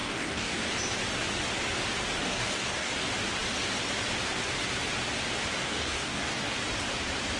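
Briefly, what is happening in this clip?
Wind blowing through trees: a steady, even rushing hiss of moving leaves.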